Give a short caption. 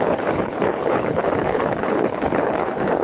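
Steady rushing wind noise buffeting the microphone of a moving motorcycle, with the bike's engine running beneath it.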